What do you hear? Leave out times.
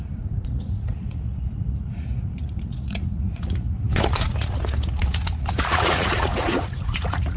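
Shallow pond water sloshing and splashing as a small snakehead is lowered back into the water by hand and released.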